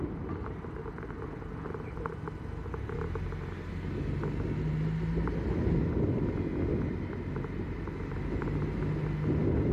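A car driving on city streets: steady engine and tyre rumble with a low hum, and scattered faint ticks in the first half.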